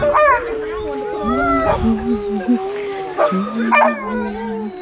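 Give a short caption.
Several Alaskan Malamute sled dogs howling and barking together: a long wavering howl held under repeated short barks and yips.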